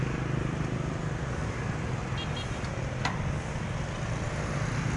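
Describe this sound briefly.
Road traffic noise with motorbikes passing, heard from a moving rider.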